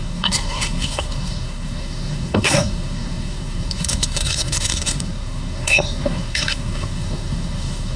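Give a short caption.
Stainless hand coffee grinder being handled, with a string of sharp metallic clicks and clinks.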